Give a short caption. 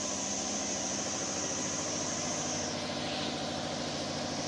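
Steady mechanical hum with a constant high-pitched hiss over it, the hiss dipping briefly a few times.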